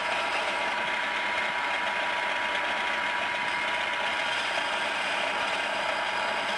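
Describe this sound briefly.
Homemade lathe's electric motor running steadily with a constant whine, while a hand-held chisel scrapes and cuts the spinning workpiece.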